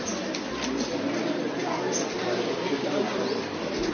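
Open-air market ambience: a steady murmur of background voices with birds calling, including two short high chirps, one near the start and one about two seconds in.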